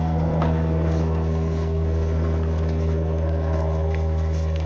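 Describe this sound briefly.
Steady engine drone of a motor vessel running near the breakwater: a constant low hum with several even tones that doesn't change pitch.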